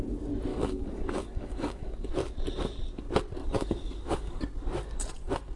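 Ice being bitten and chewed close to the microphone: loud, irregular crunches and crackles, about two or three a second.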